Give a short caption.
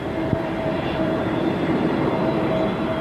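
Airbus A320-family jet airliner on landing approach with gear down.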